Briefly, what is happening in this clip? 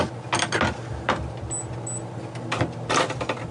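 Kitchen items being handled: scattered clicks and knocks as a frying pan is set on a glass cooktop and a ceramic bowl and kitchen scissors are moved about, over a low steady hum.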